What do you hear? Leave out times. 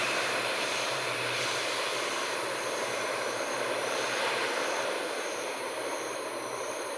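ATR 72-600 twin-turboprop on the runway, its propellers and engines droning.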